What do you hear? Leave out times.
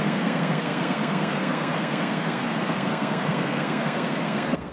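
Steady rushing of the Krka River's waterfalls and travertine cascades, an even hiss with no pitch or rhythm.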